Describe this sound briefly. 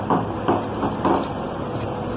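Wooden spatula stirring cooked dal in hot jaggery syrup in a steel pan.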